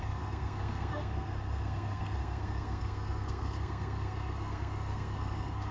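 Telehandler's diesel engine idling steadily with a low, even drone.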